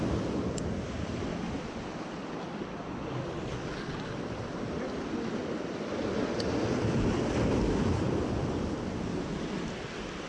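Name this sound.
ocean surf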